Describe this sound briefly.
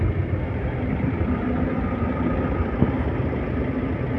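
A vehicle engine running steadily at idle.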